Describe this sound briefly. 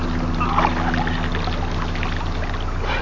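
Water trickling and moving in small irregular bits over a steady low electrical hum.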